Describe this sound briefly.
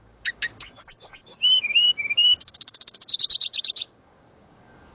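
Brown-chested jungle flycatcher (sikatan rimba dada coklat) singing: clusters of quick, high chirps and whistled notes, repeated again and again with short pauses between.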